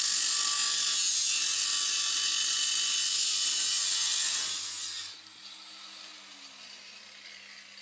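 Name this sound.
power tool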